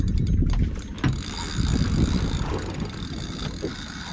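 Fishing reel working under heavy load as a large fish pulls line off it, a rough mechanical ratcheting, with one sharp click about a second in.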